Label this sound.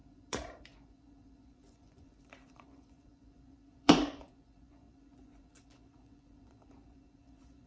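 kitchenware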